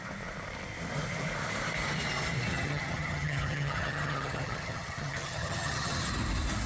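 Bombardier Flexity 2 tram passing close by: its wheels rumble on the rails, growing louder as it draws level, with a few sharp clacks over the track and a faint high whine.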